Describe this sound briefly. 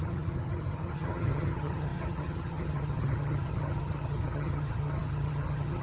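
Continental W670-9A seven-cylinder radial engine of an M3A1 Stuart light tank running steadily and loud with a deep, low rumble, on its first run after installation.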